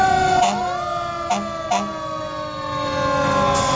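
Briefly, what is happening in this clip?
Fire truck siren winding down: a wail that has just climbed fast now sinks slowly and steadily in pitch.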